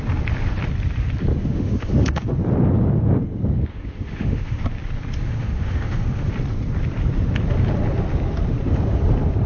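Wind buffeting the microphone of a camera moving along a dirt trail, a steady low rumble, with many small rattles and knocks from the ride over the ground.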